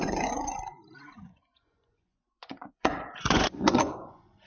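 Impact wrench hammering lug nuts off the spare tire in a fast, even rattle that dies away about a second in. From about three seconds in come several knocks and thuds as the heavy spare tire and wheel are lifted off the tailgate carrier.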